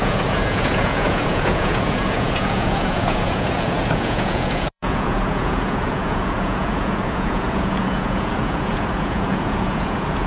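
Steady city background noise, a constant rumble and hiss like traffic heard from high up, cutting out for a moment about four and a half seconds in.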